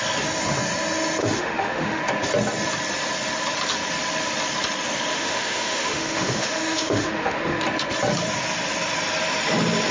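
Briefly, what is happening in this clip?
Hydraulic double-end tube chamfering machine running: a steady motor hum and high hiss.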